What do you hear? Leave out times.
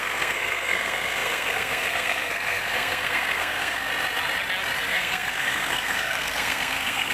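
Rear-mounted diesel engine of an intercity coach idling steadily with its engine bay open, belts and pulleys turning.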